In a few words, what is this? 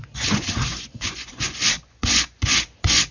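wire brush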